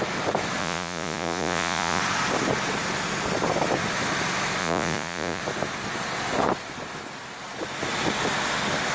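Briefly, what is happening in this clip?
Steady road noise of a vehicle driving at speed on an expressway, heard from inside the cabin, dipping briefly in level a few times.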